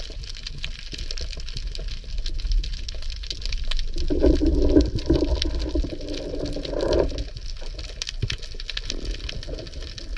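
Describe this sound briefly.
Underwater ambience in shallow sea water: a steady crackle of countless tiny clicks over a low rumble.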